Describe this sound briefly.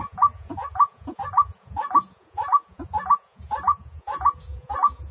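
White-breasted waterhen calling, the 'ruak-ruak' call.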